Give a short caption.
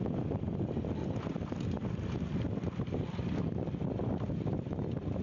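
Motorcycle riding over a rough, rocky road: a steady, loud rumble of engine and road noise.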